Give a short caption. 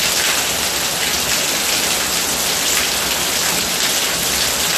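Steady rain falling on hard surfaces, an even hiss with scattered sharper drop splashes.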